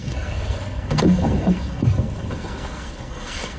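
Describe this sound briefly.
A door being opened and shut.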